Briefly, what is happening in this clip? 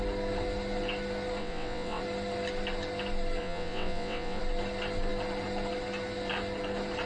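Indesit front-loading washing machine turning its drum in the wash cycle.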